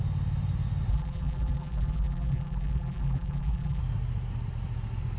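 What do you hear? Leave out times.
Triumph motorcycle engine running as it rides along, with wind rushing over a chest-mounted microphone.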